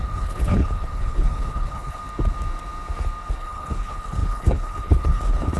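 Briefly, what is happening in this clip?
Wind buffeting an outdoor microphone in a gusty low rumble.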